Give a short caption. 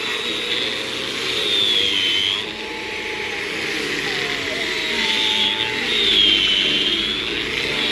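Electric angle grinder with a sanding disc running continuously and sanding coconut wood, its high whine dipping and rising in pitch over and over as the disc is pressed into the wood and eased off.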